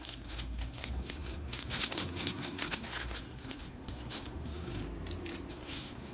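Wooden spoon pressing and spreading a soaked-bread mixture in a parchment-lined glass baking dish, the paper crinkling. A quick, irregular run of faint scrapes and rustles.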